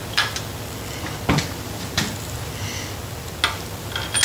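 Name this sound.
bolts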